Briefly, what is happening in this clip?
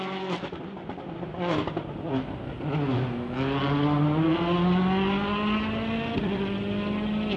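Citroën DS3 WRC rally car's turbocharged four-cylinder engine driven hard, its pitch climbing through each gear and dropping sharply on the shifts and lift-offs for the corners.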